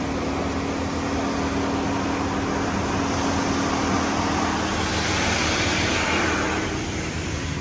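Water spray from an Oasis Typhoon touch-free car wash hitting the car, heard from inside the cabin. The hiss swells about halfway through as the spray passes close, then eases near the end, over a steady low hum.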